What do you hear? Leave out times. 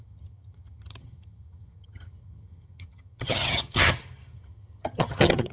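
Cordless drill-driver driving wood screws through metal corner brackets into a chair's wooden frame.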